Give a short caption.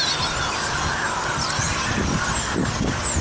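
Gusty wind buffeting the microphone near a small wind turbine spinning.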